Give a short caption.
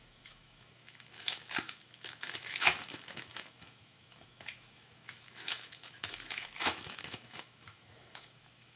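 Foil wrappers of Topps baseball card packs being torn open and crinkled, with the cards handled and stacked.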